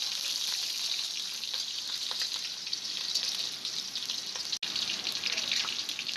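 Green chillies sizzling and crackling in hot oil in an aluminium kadai while being stirred with a spatula. The sound cuts out for an instant about four and a half seconds in.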